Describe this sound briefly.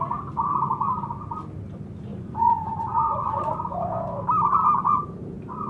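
Zebra dove (perkutut) cooing: phrase after phrase of rapid, stuttering coos on much the same pitch.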